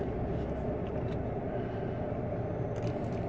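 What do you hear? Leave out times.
Steady low hum of a running car heard from inside the cabin, with a few faint clicks and rustles over it.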